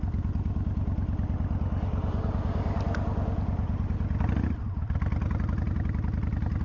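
2000 Kawasaki Vulcan 1500 Classic's V-twin engine running under way, heard from the rider's helmet microphone as a steady low pulsing. The engine note drops off briefly about four and a half seconds in and again near the end.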